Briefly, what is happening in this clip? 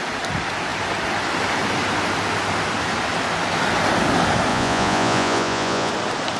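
Surf washing onto a sandy beach, a steady rush of noise, with wind buffeting the microphone.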